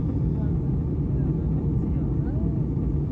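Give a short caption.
Steady jet airliner cabin noise in flight: a constant low roar of the engines and airflow heard inside the passenger cabin.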